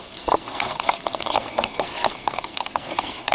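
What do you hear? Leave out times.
Clear plastic display packaging of a model locomotive being handled and moved on a wooden table: irregular clicks, crackles and scraping rustles throughout.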